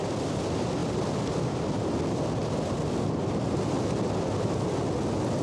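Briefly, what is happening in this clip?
Roar of a forest fire burning in high wind: a loud, steady rushing noise.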